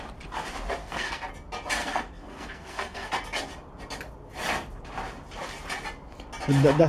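Irregular scraping and rubbing on concrete block and loose rubble, several short scrapes a second. A man's voice comes in near the end.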